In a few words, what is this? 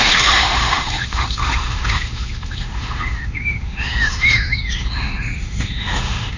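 dripping liquid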